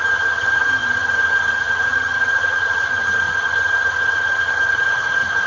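Loud, steady hiss with a constant high-pitched whine running under everything, like heavy noise on a voice-call microphone line. A faint voice rises and falls in pitch under it about half a second in.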